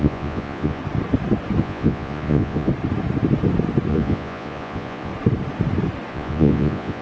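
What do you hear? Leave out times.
Steady rushing air noise of a room fan, with irregular low gusts of air buffeting the microphone.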